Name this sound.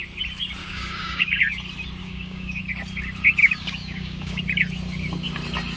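birds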